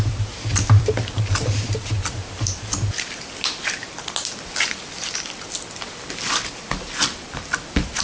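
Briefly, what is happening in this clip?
White glue-and-borax slime being kneaded and squeezed by hand, giving a rapid, irregular series of small sticky clicks and pops.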